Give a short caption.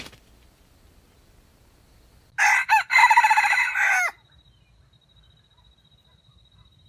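Red junglefowl rooster crowing: a short crow.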